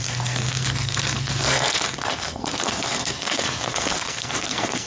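Plastic shipping mailer and its bubble-wrap lining crinkling and rustling as hands pull it open and rummage inside, in a run of irregular crackles.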